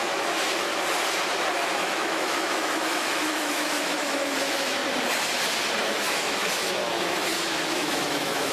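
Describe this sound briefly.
Saint Petersburg Metro train pulling into the platform: a loud, steady rumble of wheels on rail with a motor whine that falls in pitch as the train slows, echoing in the station hall.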